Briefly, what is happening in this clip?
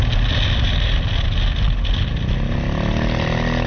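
Maxi-scooter engine running on the move, its pitch rising and falling several times as the throttle opens and closes, over a steady low wind rumble on the microphone.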